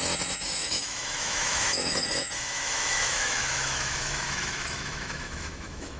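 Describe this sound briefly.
Hammer striking a steel chisel into a plastered masonry wall, cutting out the cracks for repair.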